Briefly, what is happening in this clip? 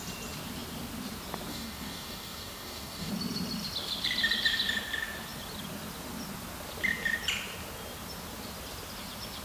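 Black woodpecker nestling at the nest hole giving repeated begging calls.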